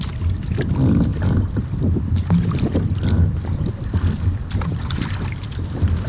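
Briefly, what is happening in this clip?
Epic paddle blades splashing in and out of the water with each stroke of a surfski being paddled, under a steady rumble of wind on the microphone.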